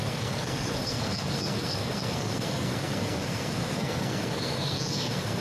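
Steady rush of a forest creek flowing over rocks. A songbird sings two short high phrases over it: a run of quick repeated notes about half a second in, and a brief flourish near the end.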